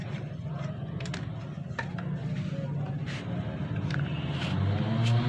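Plastic parts of an HP 80A toner cartridge clicking and knocking as they are handled, a handful of separate clicks, over a steady low hum.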